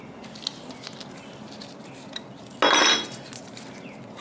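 Small metal parts of an HVLP spray gun clinking as the gun is taken apart, with light ticks and one louder, ringing metallic clatter about three seconds in.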